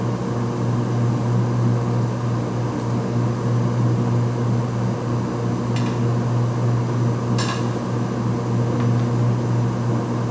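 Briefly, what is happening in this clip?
Steady low mechanical hum, like a fan or machine running.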